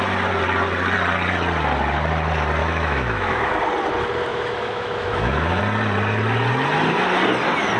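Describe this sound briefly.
Off-road 4x4's engine working under load as it climbs out of a mud pit.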